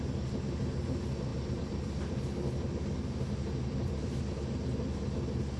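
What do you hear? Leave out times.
Caterpillar C13 diesel engine of a 2009 NABI 40-foot transit bus, heard from on board and running with a steady low drone.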